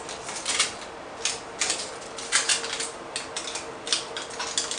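Irregular crackling, rustling and clicking of protective shielding being handled and pressed onto a circuit board around its capacitors, so that they don't pop or overheat under the rework heaters. A faint steady hum runs underneath.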